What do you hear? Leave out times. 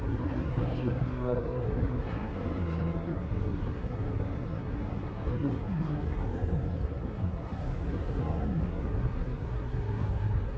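City street ambience: steady traffic noise with car engines running and a low engine hum rising and falling.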